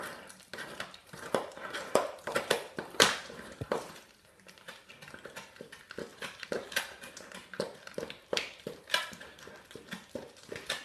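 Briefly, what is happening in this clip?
A greyhound gnawing a large raw marrow bone: irregular sharp clicks, cracks and scrapes of teeth on bone, with some knocks as the bone shifts on the tiled floor.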